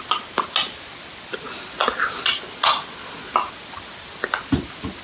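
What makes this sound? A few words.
clicks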